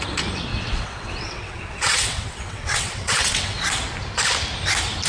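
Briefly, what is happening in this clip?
Airsoft guns firing single shots: sharp, irregular cracks, some in quick pairs.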